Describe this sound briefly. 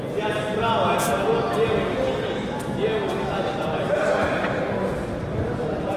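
Indistinct voices talking and calling out, echoing in a large sports hall, with a few thuds on the judo mat.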